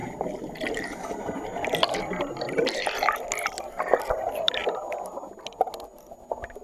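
Water sloshing and splashing in a tub as a person's head and hair are pushed about in it, with many small irregular splashes and drips.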